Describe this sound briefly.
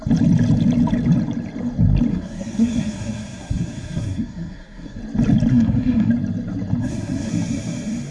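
Scuba diver breathing through a regulator underwater: a hissing inhale.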